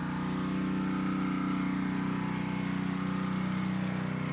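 Gas pressure washer's small engine running steadily, with the hiss of water spraying from the wand.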